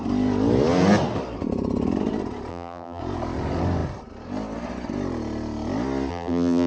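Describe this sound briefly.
Sherco 250 enduro dirt bike engine being ridden hard on a tight trail, revving up and falling back again and again as the throttle is worked, with knocks from the bike over roots and ruts.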